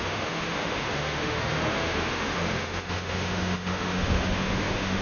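Steady rushing noise of strong typhoon wind and the swollen, fast-flowing river in flood, with a low steady hum underneath.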